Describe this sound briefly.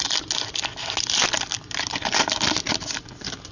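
A Panini Flux trading-card pack's wrapper being torn open and crinkled by hand.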